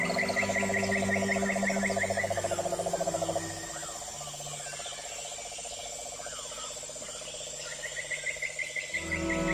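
Wildlife calls: a fast, evenly repeated trill of high notes in two runs, one near the start and one near the end. A lower, rapid pulsing trill stops about a third of the way in, and a few faint chirps fill the quieter middle.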